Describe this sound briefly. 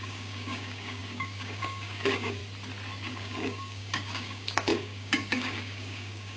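Dried anchovies coated in tapioca starch frying in hot oil in a wok: a steady sizzle.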